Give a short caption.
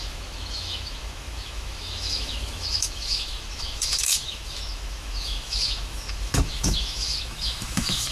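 Scattered clicks and knocks of a socket wrench and wires being worked on a DC fuse block's screw terminals, over a steady low hum.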